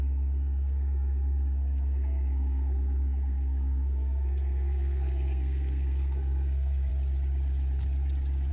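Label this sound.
car engine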